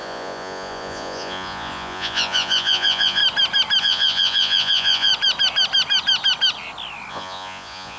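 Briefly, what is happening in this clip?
Eurasian wryneck calling.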